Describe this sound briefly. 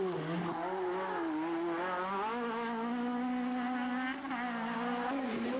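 Renault Clio Maxi Kit Car's rally engine running hard at high revs.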